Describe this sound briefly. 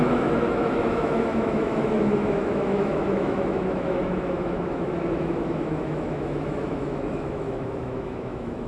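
Metro train's electric traction motors whining.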